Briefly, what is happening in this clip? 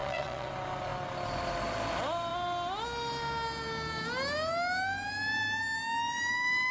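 Fire engine sirens: first a siren stepping up and down through short rising and falling tones.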